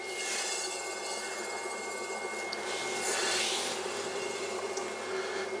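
Electric potter's wheel running with wet clay spinning under the potter's hands, a steady rubbing hiss over the low hum of the wheel. A thin high whine stops about halfway through.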